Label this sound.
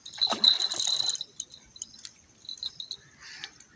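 fish splash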